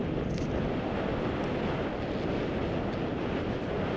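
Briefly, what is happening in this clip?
Wind rushing over the camera's microphone while skiing downhill, mixed with the skis running over snow.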